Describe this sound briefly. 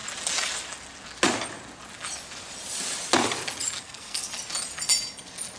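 Car windshield glass being smashed over and over.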